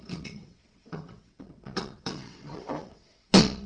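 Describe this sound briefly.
Hammer blows on a steel drift, driving a new crankshaft ball bearing into a Zündapp engine case half. A few lighter taps come first.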